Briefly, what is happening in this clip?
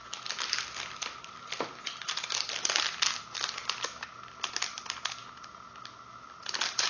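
Plastic candy wrappers crinkling in repeated bursts as fun-size M&M's and Snickers packs are handled and a fun-size M&M's pack is pinched and torn open.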